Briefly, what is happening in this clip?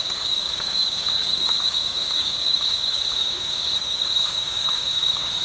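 Insects in tropical forest, singing in one steady, high-pitched, unbroken drone.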